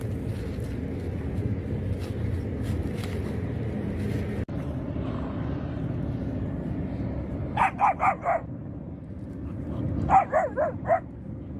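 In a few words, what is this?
dog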